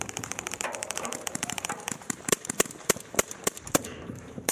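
Paintball marker firing repeatedly: a fast string of shots about a second in, then single sharp shots roughly three a second. The player is emptying his hopper, and runs out of paint moments later.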